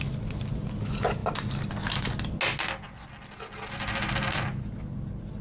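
Small wooden discs clicking against each other as they are handled and tipped out of a cloth drawstring bag, a few sharp clicks with the loudest about two and a half seconds in, followed by a rough rustling scrape about three and a half seconds in.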